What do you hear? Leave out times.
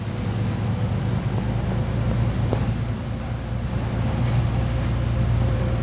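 Interior of a Solaris Urbino 12 city bus under way: steady engine drone with tyre hiss from the wet road.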